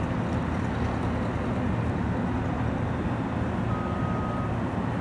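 Single-engine floatplane heard from a distance, its engine droning steadily at low power as it comes down to land on the water.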